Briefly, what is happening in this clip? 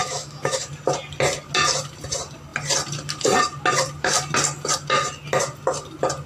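A spatula scraping and knocking against a wok as crab pieces in thick red sauce are pushed out, the shells clattering into a ceramic serving dish: an irregular run of clicks and knocks.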